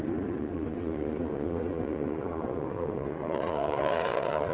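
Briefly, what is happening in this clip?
Military jet aircraft climbing out overhead after takeoff, their engines loud and continuous with a sweeping, phasing tone as they pass.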